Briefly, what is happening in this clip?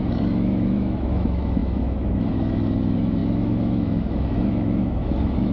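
Triumph Tiger 900 Rally's three-cylinder engine running on an off-road trail.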